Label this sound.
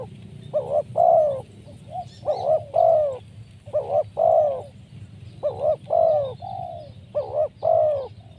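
dove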